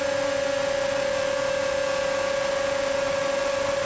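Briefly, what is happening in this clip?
RC speedboat motors heard through onboard cameras: a steady, unchanging high whine over the rush of water and spray.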